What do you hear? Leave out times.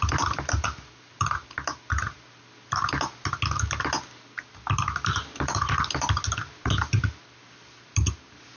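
Typing on a computer keyboard: bursts of rapid keystrokes with short pauses between them.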